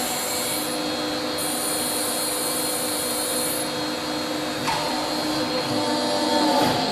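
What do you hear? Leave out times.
Hydraulic drive of a Bystronic Xpert 150 CNC press brake running through a bend.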